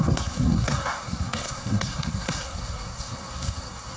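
Fixed-blade knife hacking into a rotting tree stump: about five sharp chopping strikes in the first two and a half seconds, then quieter work in the soft, rotten wood.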